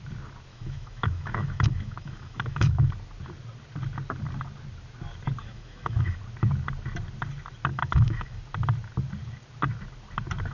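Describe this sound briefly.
Water slapping against a small fishing boat's hull, a low uneven rumble.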